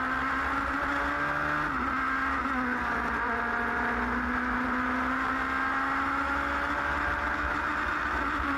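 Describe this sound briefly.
Open-wheel Formula 3 race car's engine heard onboard, pulling at high revs with a few quick gear changes.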